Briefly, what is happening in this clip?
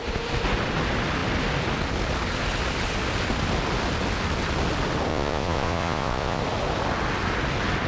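Brushless motors and propellers of a Blackout Mini H 4S FPV quadcopter, heard through its onboard camera: a loud whirring, with wind rushing over the microphone. The motor pitch rises and falls as the throttle changes.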